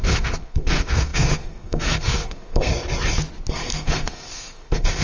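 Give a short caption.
Pen scratching across paper as a signature is written.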